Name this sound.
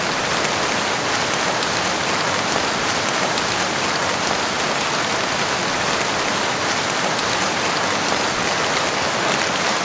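rain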